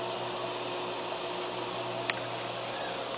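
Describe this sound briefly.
Aquarium filter humming steadily with a few fixed tones.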